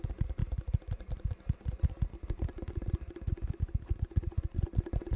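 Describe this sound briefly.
Fingertips tapping rapidly on a white plastic tub held close to the microphone: a dense, continuous run of soft taps that starts suddenly, over a steady sound of rain.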